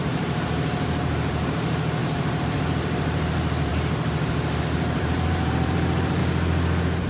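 Fishing boat's engine droning steadily under way, with a constant rushing noise of water from the wake.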